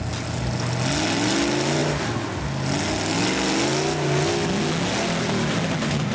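Lifted mud trucks' engines revving hard, the pitch climbing and dropping several times, over a steady rushing hiss.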